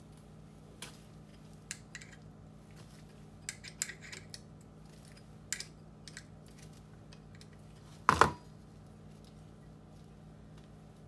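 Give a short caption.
Steel starter parts and hand tools clinking and knocking against each other and the workbench while a starter's Bendix drive is taken apart. Scattered light clicks come through.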